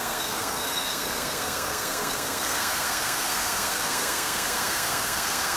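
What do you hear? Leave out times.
General Electric F110-GE-100 turbofan running on a test stand, a high turbine whine over a loud rush.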